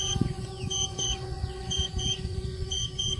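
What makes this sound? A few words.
remote controller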